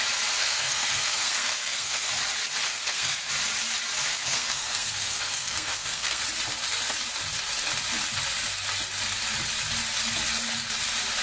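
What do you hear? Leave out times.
Cut flat beans and potato pieces sizzling in hot mustard oil in a steel kadai, stirred with a metal spatula that scrapes and clicks against the pan.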